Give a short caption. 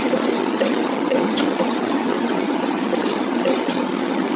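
Fingers mixing rice into chicken curry gravy on a plate: wet squishing with scattered short, sharp clicks, over a steady low hum.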